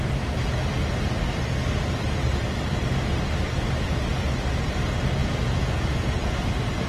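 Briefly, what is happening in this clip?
Steady flight-deck noise of an Airbus A320 in flight on approach: an even rushing hum of airflow and engines, heaviest in the low end, with no breaks.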